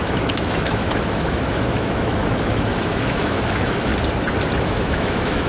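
Steady rush of river current running through rapids, with a few faint clicks about half a second to half a second in.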